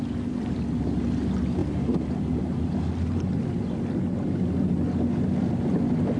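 Engine of a small motor boat running steadily under way, a continuous low drone.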